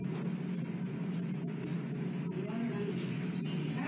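Steady background hum and hiss, with faint, low talking in the room.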